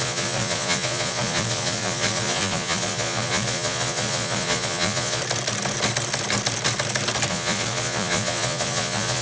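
Teletype Model 15 printing a BASIC program listing: continuous rapid clatter of its typebars and printing mechanism over the steady hum of its motor, stopping suddenly near the end.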